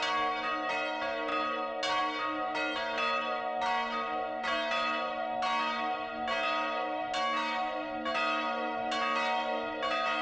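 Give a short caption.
Full peal of three swinging church bells, their clappers striking in an overlapping, unsynchronised rhythm with long ringing tones.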